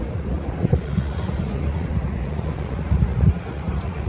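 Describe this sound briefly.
Wind buffeting a handheld phone's microphone as a steady low rumble, over faint street traffic.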